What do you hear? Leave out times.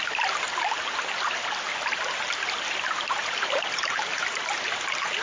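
A shallow stream of running water babbling steadily, with many small splashes and trickles.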